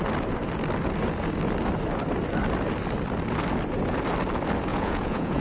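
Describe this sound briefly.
Wind buffeting a phone microphone on a moving motorbike, over the steady running of the bike's engine.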